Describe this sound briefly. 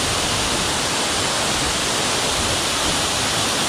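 Waterfall cascading down a rock cliff straight into the sea, heard close up as a steady, even rush of falling and splashing water.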